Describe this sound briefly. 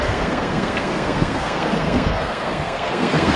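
Baltic Sea surf breaking and washing up the sand, with wind buffeting the microphone.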